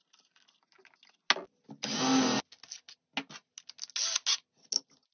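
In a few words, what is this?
power tool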